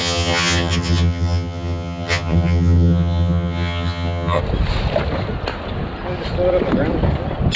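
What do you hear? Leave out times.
Wind rumbling on the microphone over water lapping against a drifting fishing boat, with a few sharp clicks from handling a baitcasting reel.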